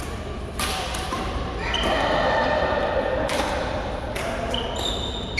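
Badminton rackets hitting a shuttlecock: about three sharp smacks a couple of seconds apart, with short high squeaks of court shoes on the floor mat.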